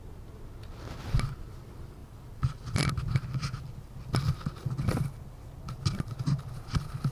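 Handling noise: scattered clicks, taps and short rustles, the sharpest click about two and a half seconds in, over a faint low hum.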